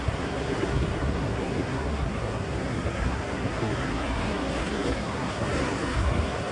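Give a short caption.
Ocean surf breaking and washing up onto the beach in a steady hiss that swells gently, with wind rumbling on the microphone.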